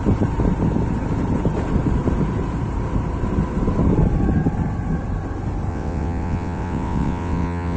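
A vehicle running along a rough dirt road: a steady engine whine that dips a little in pitch about four seconds in, over a low road rumble with small jolts and wind on the microphone.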